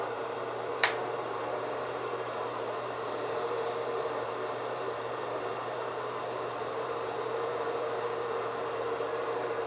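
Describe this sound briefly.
Electric T-blade hair trimmer running with a steady buzzing hum.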